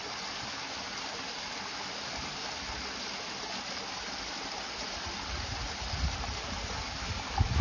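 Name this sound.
waterfall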